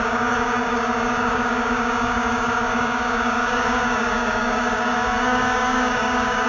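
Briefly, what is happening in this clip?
Walkera TALI H500 hexacopter's electric motors and propellers whining, as picked up by its onboard camera.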